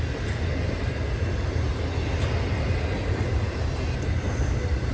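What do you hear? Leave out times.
Intermodal freight train of cars carrying truck trailers and containers rolling slowly past.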